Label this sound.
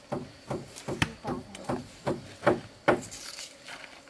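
wood striking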